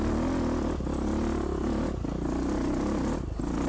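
Suzuki DR-Z400E single-cylinder four-stroke dirt bike engine running under way, its revs rising and falling as the bike is ridden along a trail. It drops to slower, distinct pulsing beats near the end. The sound is picked up by a small clip-on microphone on an open-face helmet.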